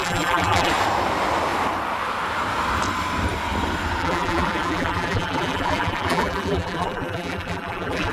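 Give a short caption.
Diesel engines of farm machinery working close by: a telehandler handling a large square hay bale and a Fendt tractor driving past. A whine rises and falls in pitch over the engine noise.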